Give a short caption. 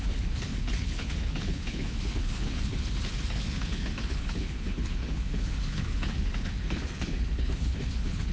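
Empty open-top coal hopper cars of a long freight train rolling steadily past, the wheels clicking over rail joints over a continuous low rumble.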